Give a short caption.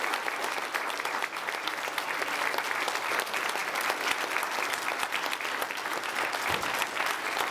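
A church congregation applauding: many hands clapping in a dense, steady round that holds at an even level throughout.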